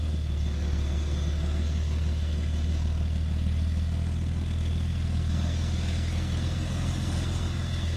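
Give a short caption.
Jeep engine revving hard.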